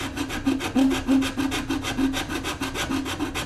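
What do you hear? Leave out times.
Metal hand file rasping along the cut edge of a PVC trim board, smoothing out an inside corner. Fast back-and-forth strokes, with a few brief pauses.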